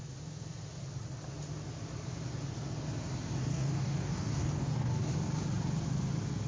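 Steady engine hum of a passing motor vehicle, growing louder about halfway through.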